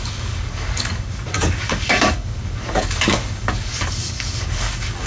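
A scatter of light taps and clicks as a flat framed board is laid on the carpet and a small dog steps onto it, the loudest cluster about two seconds in.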